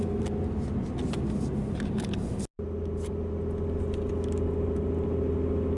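Ram pickup's diesel engine and road noise heard from inside the cab, a steady drone while it pulls a fifth-wheel camper uphill under heavy load. The sound cuts out for an instant about two and a half seconds in.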